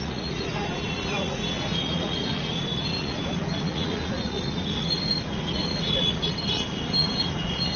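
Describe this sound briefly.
Busy street traffic, with scooters and motorcycles running past and a crowd talking all around.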